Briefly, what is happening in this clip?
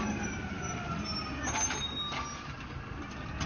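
CNG-powered Peterbilt 320 side-loader garbage truck with a Dadee Scorpion automated arm at work: the engine runs under the whine of the hydraulics, broken by several sharp knocks and bangs of the arm and carts.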